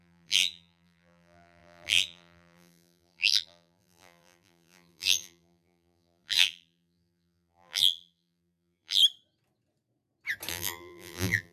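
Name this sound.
myna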